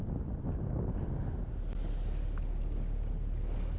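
Wind buffeting the microphone over the steady rumble of the fishing boat's engine as it runs to a new spot.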